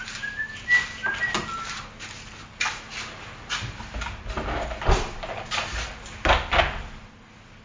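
Scattered knocks, clicks and clatter of tools and parts being handled while working on a jet ski, with a few heavier thumps about two-thirds of the way through. A few short high chirps sound about half a second in.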